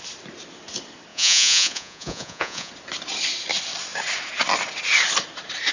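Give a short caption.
Paper rustling and scraping as a paper envelope is opened and a greeting card is slid out and unfolded.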